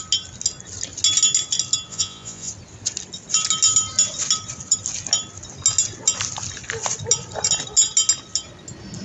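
Small metal chimes tinkling in irregular clusters of light strikes, ringing at the same few high pitches each time. About eight and a half seconds in, the tinkling gives way to a steady low hum.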